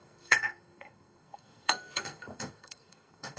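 A handful of light clinks of a porcelain teacup against its saucer as it is lifted and set down, short sharp knocks with a brief china ring, bunched in the second half.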